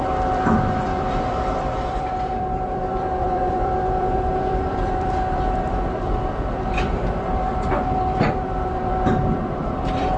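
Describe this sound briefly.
Ship's anchor windlass running and heaving anchor chain over its wildcat: a steady machinery hum with a constant whine, and the chain links clanking now and then as they seat in the wildcat.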